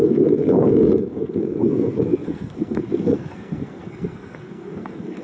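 Wind rumbling on the microphone, loud at first and dying away after a second or two, with light footsteps on stone paving.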